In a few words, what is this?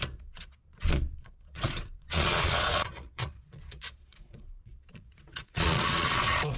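cordless ratchet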